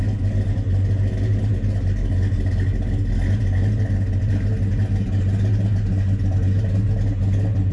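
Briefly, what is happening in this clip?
1968 Chevelle SS big-block V8 starting.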